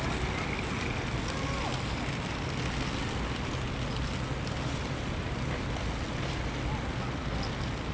Downtown, Le Havre, France - tram in LH
2 March 2014